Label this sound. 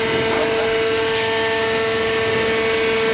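hydraulic baler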